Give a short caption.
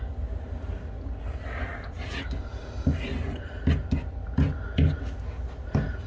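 Fine-tip craft glue bottle scratching and squeezing along the edges of a paper square.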